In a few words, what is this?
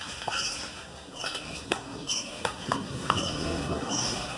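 dove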